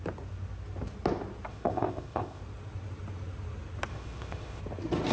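A car headlight's plastic lens clips being pried up with a screwdriver: a series of sharp clicks and snaps as the clips let go. The loudest snap comes about a second in, and a denser cluster of cracks comes near the end.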